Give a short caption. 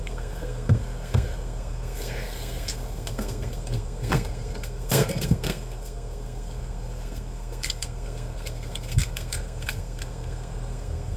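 Scattered clicks, knocks and rubbing as hands handle and assemble the small metal and plastic parts of a DIY camera dolly, screwing a camera mount onto its plate and setting the wheeled dolly down.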